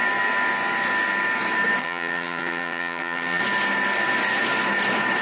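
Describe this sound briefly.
Thermomix TM6 mixing sweet shortcrust pastry dough (butter, flour, egg, sugar) at speed 5: a steady motor whine.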